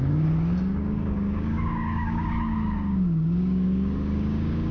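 Chevy pickup truck engine revving hard under load; the revs climb, dip briefly a little past the middle and climb again near the end. A wavering high squeal sounds over it for about a second and a half in the middle.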